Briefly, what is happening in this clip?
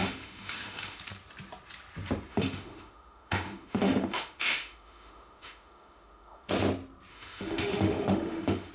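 Irregular clicks and knocks of hard plastic stick-vacuum parts being handled and fitted together: the pipe, floor nozzle and cyclone attachment going onto the body, in several bursts.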